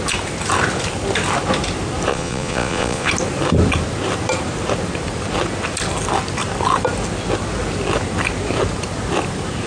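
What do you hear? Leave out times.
Chewing and biting, with irregular crunches and wet mouth clicks, as a person eats boiled vegetables and rice.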